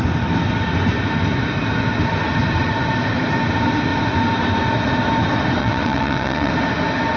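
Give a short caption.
Electric S-Bahn train running along the track, a steady loud rumble with a high whine.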